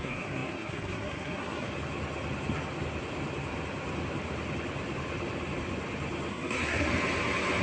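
Steady low drone of a boat engine, mixed with wind and water noise. About six seconds in, a louder hiss sets in suddenly.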